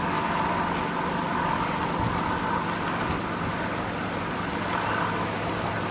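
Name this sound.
boat engine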